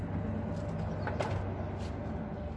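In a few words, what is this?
vehicle engine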